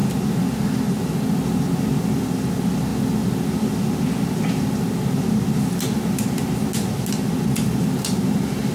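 A steady low background rumble. About six seconds in come a handful of light, sharp ticks and taps as washi tape is handled and pressed onto planner pages.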